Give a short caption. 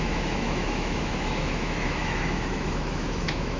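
Steady low rumble and hum of idling coach engines, unchanging throughout.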